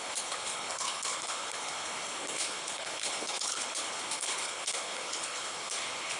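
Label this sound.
seed pods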